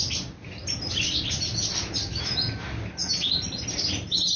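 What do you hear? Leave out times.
A flock of European goldfinches chattering, a dense run of quick, high, tinkling twitters that carries on with only brief pauses.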